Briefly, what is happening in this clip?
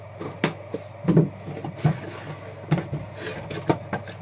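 Cardboard case of trading card boxes being opened and handled, the boxes lifted out and set down on a table.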